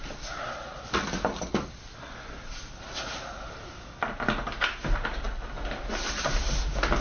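Hands working the foam wing of an RC plane onto its fuselage: several light plastic clicks and knocks, with a longer scraping rustle about six seconds in.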